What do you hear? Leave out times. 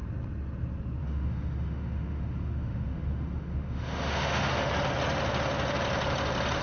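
A BMW M3's 3.0-litre twin-turbocharged inline-six idling steadily.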